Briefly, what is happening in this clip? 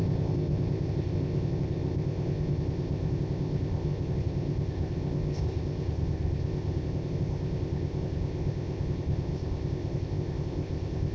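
Steady low drone of a 2006 Mercedes-Benz Citaro O530 city bus's diesel engine, heard from inside the passenger cabin, with no change in engine speed.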